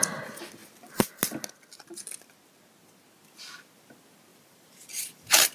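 Handling of a 12 W USB power adapter and its plastic wrap: two sharp clicks about a second in, a quarter of a second apart, then quiet, and a short rustle of plastic film near the end as the protective plastic is pulled off.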